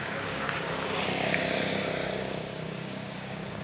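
Engine noise of a passing motor vehicle, swelling to a peak about halfway through and then fading.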